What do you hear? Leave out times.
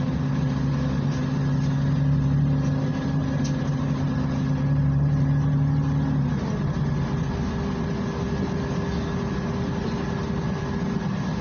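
Volgabus 5270G2 city bus heard from inside the passenger cabin while driving.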